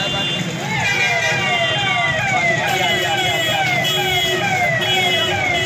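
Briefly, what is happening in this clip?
Emergency vehicle siren in a fast yelp.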